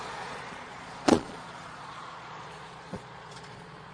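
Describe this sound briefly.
Knocks, clicks and taps from handling the open cockpit and airframe of a MiniMax ultralight.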